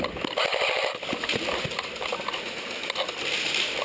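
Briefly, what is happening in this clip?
Running footsteps on a bare concrete floor, with irregular knocks and rattles of carried gear close to the microphone.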